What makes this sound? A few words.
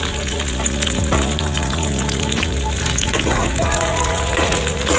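frying food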